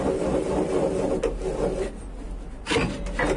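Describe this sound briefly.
A wooden board rubbing and sliding along a table saw's metal table and fence while the saw is not running.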